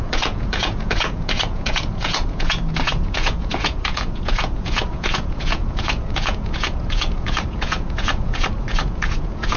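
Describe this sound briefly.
A stack of round tea-leaf fortune cards shuffled by hand.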